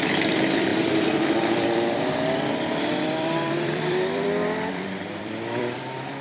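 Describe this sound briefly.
A procession of motorcycles riding past one after another. Their engines overlap in a continuous loud drone, with pitch rising as riders accelerate away.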